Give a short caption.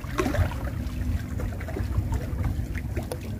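Small waves lapping and splashing irregularly against shoreline rocks, over a constant low rumble of wind on the microphone.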